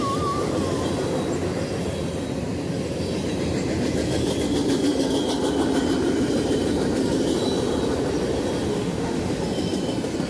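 Freight train of boxcars and open-top gondolas rolling past: a steady rumble and clatter of steel wheels on the rails, with a stretch of rapid clicking around the middle and faint, thin wheel squeals.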